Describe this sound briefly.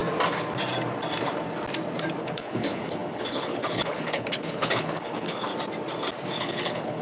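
Irregular light clicks, knocks and clinks of small bicycle parts being handled and fitted: headset spacers and covers going onto the steerer of a carbon road bike frame, with internally routed cables being worked through.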